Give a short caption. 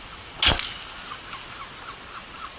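A single shot from a Hatsan 125 break-barrel spring-piston air rifle.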